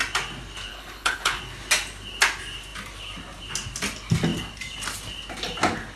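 Scattered clicks and knocks of cables, plugs and a small plastic set-top box being handled, with plugs pushed into sockets.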